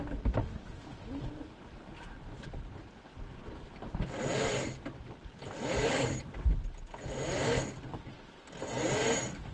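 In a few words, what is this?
halyard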